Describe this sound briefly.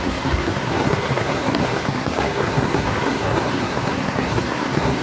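Heavy rain pouring steadily onto a paved yard and puddles, a dense, even hiss of splashing drops that stays level throughout.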